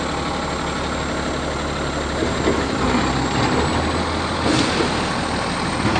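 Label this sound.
garbage truck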